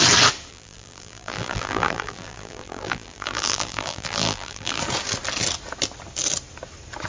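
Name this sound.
tent canvas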